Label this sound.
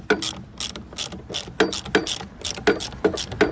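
hand tool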